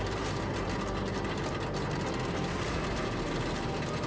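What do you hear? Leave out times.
Amusement ride running: a loud, steady rumble and rattle.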